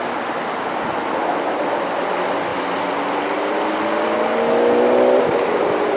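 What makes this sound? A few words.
vehicle engine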